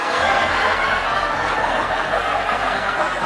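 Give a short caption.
Electric hair clippers running close to the microphone as they cut hair at the side of the head: a steady, loud buzzing.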